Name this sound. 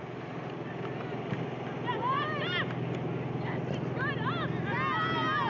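shouting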